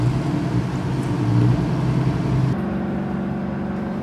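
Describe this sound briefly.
Workboat engine running steadily in a low, even drone.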